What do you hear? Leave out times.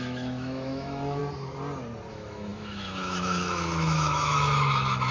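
A car's engine held at high revs while its tyres spin and squeal.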